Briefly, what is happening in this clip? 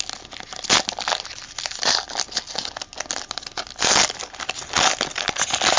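Plastic trading-card pack wrapper being torn open and crinkled.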